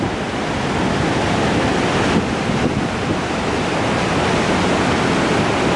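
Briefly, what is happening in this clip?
Whitewater rapids of the Jinsha River rushing through Tiger Leaping Gorge, a loud steady roar of water, with wind buffeting the microphone.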